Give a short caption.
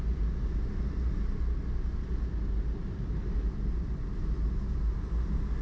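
Car driving on wet city streets, heard from inside: a steady low road and tyre rumble with some wind noise.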